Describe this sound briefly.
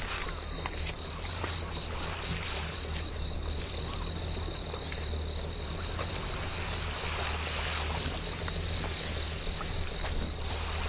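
Wind buffeting the microphone with a steady low rumble, over a continuous high-pitched insect drone. A few brief rustles and scrapes come as a plastic kayak is dragged through tall grass.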